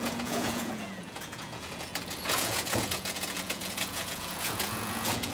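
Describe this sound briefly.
Automated side-loader garbage truck emptying recycling carts. Its engine runs steadily and revs up and back down several times as the hydraulic arm lifts and lowers each cart. There are repeated bangs and clatter as carts are shaken out into the hopper.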